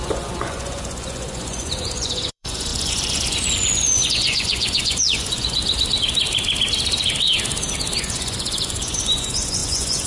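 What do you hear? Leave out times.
Songbirds chirping and trilling over a steady outdoor background hiss.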